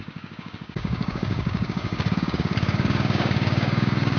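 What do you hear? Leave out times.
Zimbru 6559 7 hp walk-behind tiller engine running with a steady pulse under load as it ploughs heavy, root-bound alfalfa ground.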